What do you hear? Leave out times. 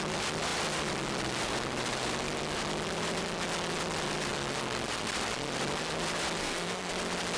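Multicopter's electric motors and propellers humming.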